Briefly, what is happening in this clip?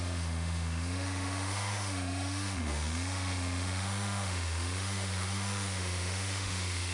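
ATV engine revving up and down under load as the quad spins through loose sand, its pitch rising and falling over and over.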